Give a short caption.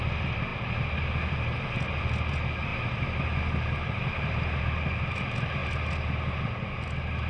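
DD14 rotary snow-plough locomotives working, their diesel engines and rotary snow blower running steadily.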